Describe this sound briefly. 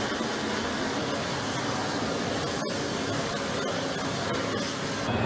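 Steady rushing whine of aircraft turbine noise on an airfield.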